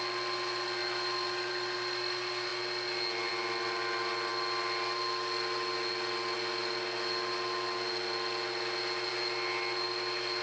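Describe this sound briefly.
Horizontal cutting frame on a rose engine lathe running.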